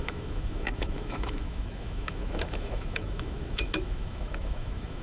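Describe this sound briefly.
Scattered sharp clicks and taps.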